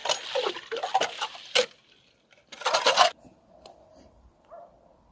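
Hand ice auger boring through lake ice: a dense scraping crunch of the blades cutting ice, stopping abruptly a little over one and a half seconds in. A second short burst of similar crunching noise follows about a second later, then only faint small sounds.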